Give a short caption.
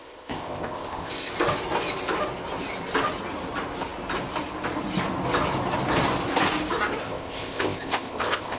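Train running noise heard inside the Coast Starlight's Pacific Parlour Car: a loud rumble with frequent clicks and rattles of the wheels on the track.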